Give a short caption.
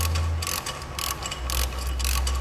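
Hand ratchet clicking in quick runs as it drives a Tite-Reach extension wrench, spinning out a rusted exhaust heat-shield bolt on an 11 mm socket, over a steady low hum.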